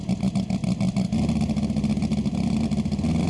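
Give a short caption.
Radial engine of a Muscle Bipe RC model biplane running on the ground with its propeller spinning, for a final pre-flight engine check. It runs steadily, with the throttle changed several times.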